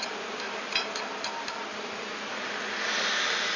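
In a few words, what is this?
plasma cutter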